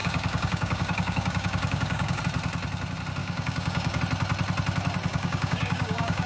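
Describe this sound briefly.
Freshly reassembled CD Z170 single-cylinder diesel engine firing up after hand-cranking and settling into a steady run with a fast, even firing beat.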